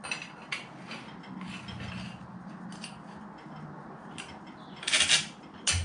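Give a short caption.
Steel extension tube being fitted onto the handle of a homemade square-tube lifting lever: scattered metal clicks and clinks.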